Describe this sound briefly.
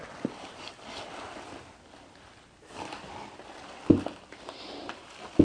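Rustling handling noise around a guitar lying in its cardboard box with plastic packing.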